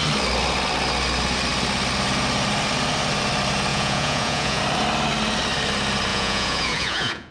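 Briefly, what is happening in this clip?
Power drill running steadily under load, driving a self-tapping screw.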